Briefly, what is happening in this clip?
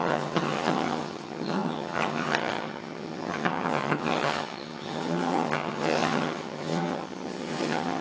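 A long metal stirring paddle scraping and knocking against a large cooking pot as raw marinated chicken pieces are turned over.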